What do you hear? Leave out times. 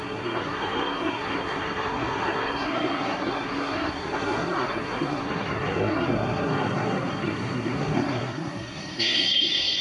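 BAE Hawk jet trainers flying past overhead in formation: a steady jet rush that swells and eases.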